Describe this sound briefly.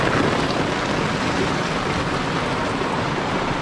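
Heavy rain pouring down on a sailboat and the water around it, a dense steady hiss.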